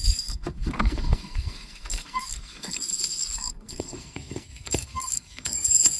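Fishing reel being cranked in short spells, its gears giving a high whine that starts and stops several times, with small knocks of handling against the boat.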